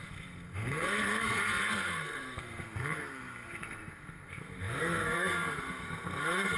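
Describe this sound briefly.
Snowmobile engine running steadily at part throttle.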